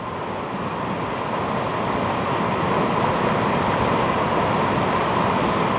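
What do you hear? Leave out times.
Waterfall.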